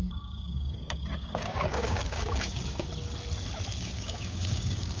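Plastic watering can sprinkling through its rose onto the soil of a vegetable bed: a steady hiss of spray pattering on earth, starting about one and a half seconds in.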